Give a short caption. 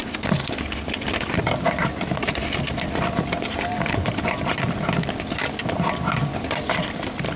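Cardstock pages being scored and folded in half, with a bone folder rubbed along the creases: an uneven run of paper rustles, scrapes and light taps.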